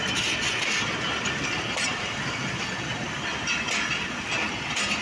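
Passenger train coaches rolling past close by: a steady rumble of steel wheels on the rails, broken by sharp clacks about once a second as wheels cross rail joints.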